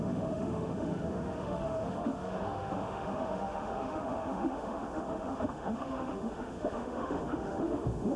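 Steel roller coaster train rumbling and clattering along its track, with a thin steady whine over the first few seconds.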